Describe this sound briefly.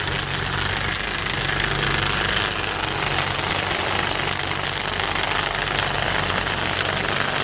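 Tractor engine running steadily while it drives a hydraulic inter-row weeder whose rotor cultivates the soil between the vines.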